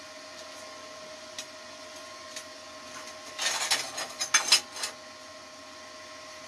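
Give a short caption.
Stick welding arc burning a 6013 rod at 75 amps on 1/8-inch steel plate.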